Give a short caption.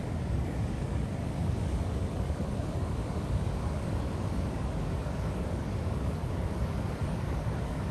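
Waterfall and whitewater rapids in full flow: a loud, steady rush of falling and churning water.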